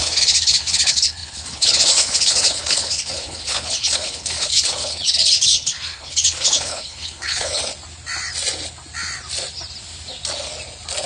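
Hand-milking: jets of milk squirting into a steel bucket of frothy milk in a steady rhythm of about two strokes a second. Birds chirp in the background.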